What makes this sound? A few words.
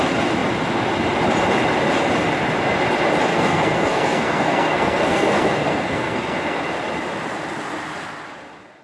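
train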